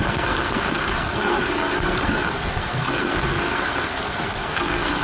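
Underwater ambience: a steady hiss with scattered faint clicks and crackles, a faint intermittent hum, and one sharp knock about two seconds in.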